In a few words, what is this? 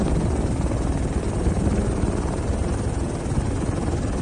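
helicopter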